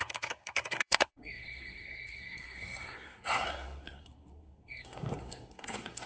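Rapid clicking, then a steady high tone for about two seconds, a short whoosh about three seconds in, and more scattered clicks near the end.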